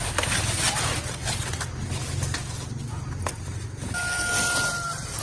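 Chickens calling, with one held call about a second long a little over three and a half seconds in, among scattered light knocks.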